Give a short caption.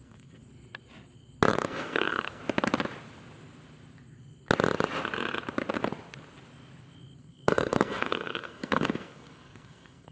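A 200-shot consumer fireworks compound cake firing fan-shaped volleys of comets.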